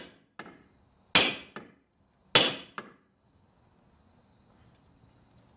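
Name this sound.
hammer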